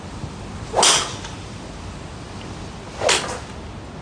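Two golf shots: a club striking a ball off a practice mat, once about a second in and again near the end, with the first hit the louder.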